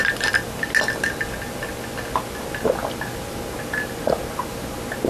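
Ice cubes clinking in a glass mug of water, two sharp clinks with a short ring near the start, then soft swallowing sounds as the ice water is drunk.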